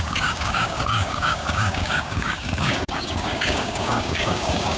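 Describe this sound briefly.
Bulldog riding a skateboard on asphalt: the wheels rumble over the pavement, with short repeated sounds from the dog.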